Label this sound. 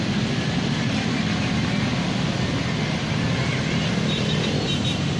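traffic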